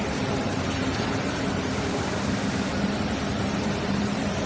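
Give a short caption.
Stainless steel tube mill running, with steel strip passing through its forming rolls: a loud, steady machinery noise with a constant low hum underneath.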